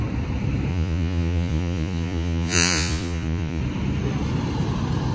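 Steady low rumble of street traffic, with one brief sharp hiss of air about two and a half seconds in.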